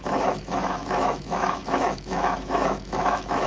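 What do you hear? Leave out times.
Plastic spirograph gear rolling round inside a toothed plastic ring, its teeth clicking along the ring while the pen tip scratches the paper: an even, rapid rhythm of scratchy strokes.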